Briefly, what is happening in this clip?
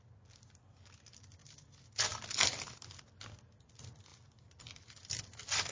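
Trading-card pack wrappers being torn open and crinkled, in three short bursts.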